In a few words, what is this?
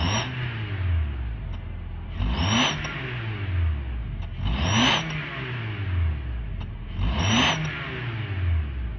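car engine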